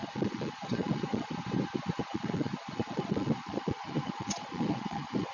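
Air from a fan buffeting the phone's microphone: an irregular, fluttering low rumble with a faint steady hiss behind it. One sharp click about four and a half seconds in.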